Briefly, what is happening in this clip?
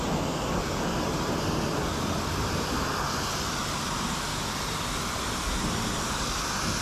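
High-pressure wand at a self-serve car wash spraying a steady jet of water onto a pickup truck's bodywork.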